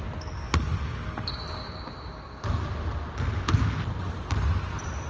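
Basketball bouncing on a hardwood gym floor: a handful of sharp, irregular bounces in a large hall, with a few high squeaks between them.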